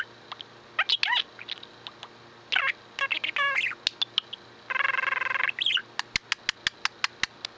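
Pet budgerigar chattering: quick chirps that glide up and down, one longer held call about five seconds in, and a run of sharp clicks near the end.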